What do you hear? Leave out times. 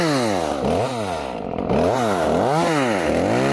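Echo CS-355T top-handle two-stroke chainsaw revving up and down over and over, its pitch rising and falling with each squeeze of the throttle, while cutting up small branches.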